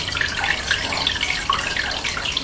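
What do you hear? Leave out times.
A thin stream of water runs from a miniature kitchen faucet and splashes into a tiny sink.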